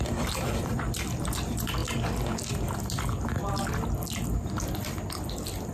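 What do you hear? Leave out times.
A person chewing and biting food close to the microphone.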